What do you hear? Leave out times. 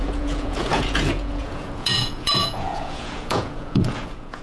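Hammer and pry bar knocking and prying at wooden wall studs and plaster during tear-out: a run of sharp knocks.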